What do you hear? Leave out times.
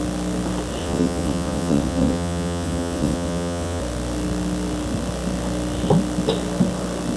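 Steady electrical mains hum on an old videotape soundtrack, with light knocks and bumps here and there.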